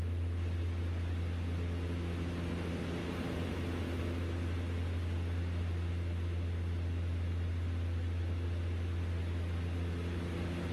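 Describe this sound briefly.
DHC-6 Twin Otter's Pratt & Whitney Canada PT6A turboprop engines and propellers in cruise, heard inside the cabin as a loud, steady low drone.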